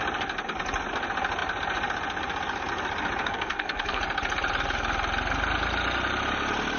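Tractor diesel engine running steadily while pulling a tine cultivator through the soil. The engine sound grows deeper and fuller about halfway through as the tractor comes close.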